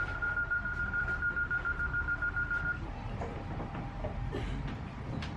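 Passenger train door-closing warning tone: a steady high beep with a fast pulse that stops about two and a half seconds in, over the low rumble of the train.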